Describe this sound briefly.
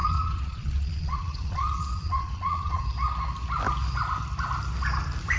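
Forest ambience by a still pool.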